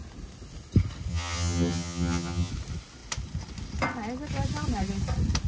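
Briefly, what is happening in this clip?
Fish stewing in beer in a large wok hisses and sizzles while napa cabbage is laid on top from a steel bowl.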